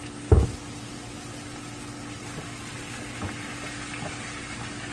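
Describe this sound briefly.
Beef ribs and spice paste sizzling in a pan while being stirred.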